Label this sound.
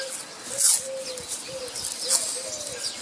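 tape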